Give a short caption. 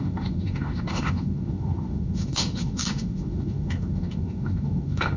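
Close-miked chewing and wet mouth sounds of someone eating, with small scattered clicks.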